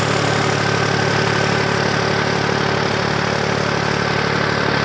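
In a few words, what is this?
tractor engine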